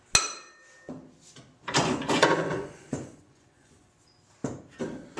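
A steel hand tool clanks once with a short metallic ring, then about a second of loud scraping and rustling of tools and movement against the concrete floor, and a few more knocks near the end.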